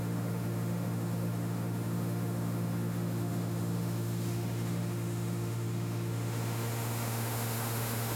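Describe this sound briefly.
Light aircraft's piston engine and propeller droning steadily, heard from inside the cabin.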